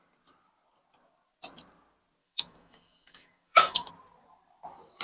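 Forks and spoons clicking and tapping against a plastic tray and plate while noodles are eaten: a few separate sharp clicks, with the loudest clatter a little under four seconds in.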